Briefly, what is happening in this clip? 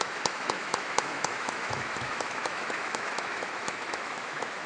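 Audience applauding.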